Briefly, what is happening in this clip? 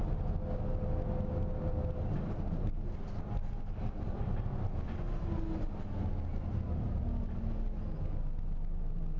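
City bus engine and drivetrain running, heard from inside the cabin.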